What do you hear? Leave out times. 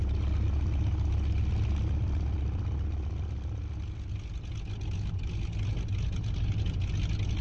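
A T-6 Texan's Pratt & Whitney R-1340 nine-cylinder radial engine runs at low power as the plane taxis.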